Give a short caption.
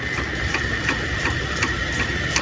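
Steady noise of large shop fans.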